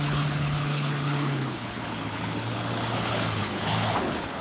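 Four-wheel-drive ute's engine running steadily as it drives through mud, its note dropping a step about two seconds in and wavering briefly near the end.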